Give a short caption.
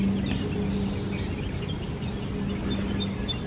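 Outdoor backyard ambience: songbirds chirping and calling in many short notes, over a steady low hum.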